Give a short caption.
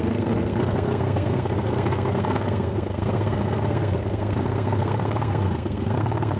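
Motorcycle engine running steadily at cruising speed over a constant rushing noise.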